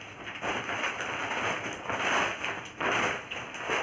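A plastic carry bag being handled, rustling and crinkling in uneven bursts, loudest a little after two seconds in and again around three seconds in.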